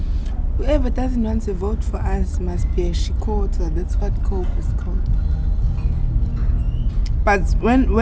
Bat Centre, South Beach, Durban, South Africa - don't say a word...
Faith is full of stories...
recorded during the Durban Sings project